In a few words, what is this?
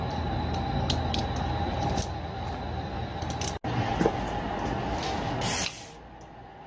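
spray can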